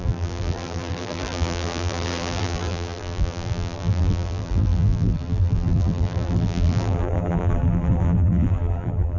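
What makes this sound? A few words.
ocean waves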